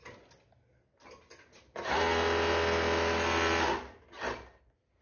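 Sun Special four-thread direct-drive overlock sewing fabric at high speed, set to 5,000 rpm: a loud, steady machine hum for about two seconds that starts and stops abruptly, then one brief short run about half a second later.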